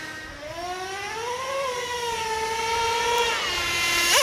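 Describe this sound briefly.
Traxxas Revo 3.3 RC truck's nitro two-stroke engine revving up and down over and over, its high-pitched whine climbing and falling in long sweeps with short steady stretches between. The engine is new and still being broken in.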